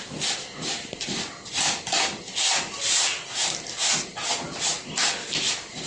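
A hand mixing a crumbly millet, sugar and melted-butter mixture in a plastic bowl: repeated rustling, rubbing strokes, about two a second and uneven.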